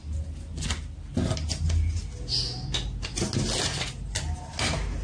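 Light desk handling sounds: scattered small clicks, taps and short rustles as a plastic folding ruler is picked up and laid across the paper pages of a planner insert. The sharpest tap comes near the end.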